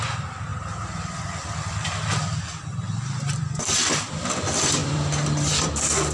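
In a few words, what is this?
scriber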